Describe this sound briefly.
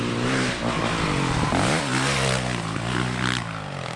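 Dirt bike engine being ridden hard, revving up and dropping back over and over as the throttle is worked, with wind rush on the microphone.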